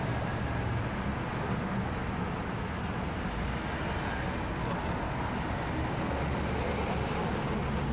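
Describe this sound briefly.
Road traffic going by.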